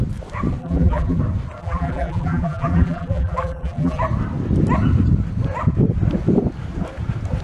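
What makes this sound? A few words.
dog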